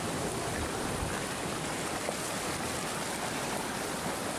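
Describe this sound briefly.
Loud, steady rush of water: hurricane floodwater running over the ground and a swollen creek in spate, mixed with heavy rain.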